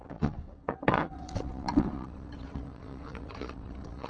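A few light clicks and knocks, the loudest about a second in, as a ceramic plate and a handheld camera are handled at a desk, then a faint steady hum.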